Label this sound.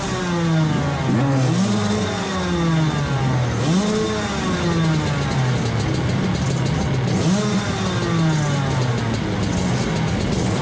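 kart engine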